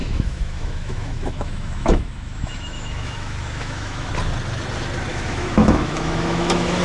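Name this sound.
car engine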